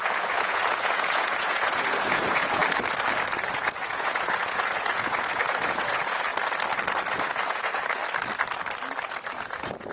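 Crowd applauding with dense, steady clapping that dies away near the end.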